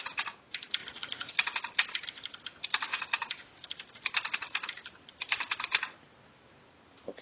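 Computer keyboard typing: several quick runs of keystrokes with short pauses between them, stopping about six seconds in.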